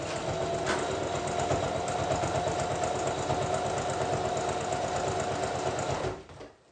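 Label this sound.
sewing machine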